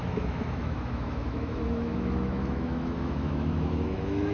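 Road traffic: motor vehicle engines running steadily over a low rumble, with engine tones rising in pitch during the second half.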